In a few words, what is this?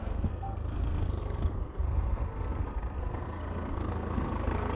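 tractor engine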